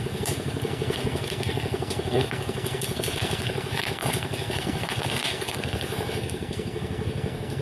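A small engine running steadily in the background, with scattered clicks and a sharp snap about five and a half seconds in.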